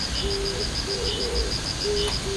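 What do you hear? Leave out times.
Outdoor ambience.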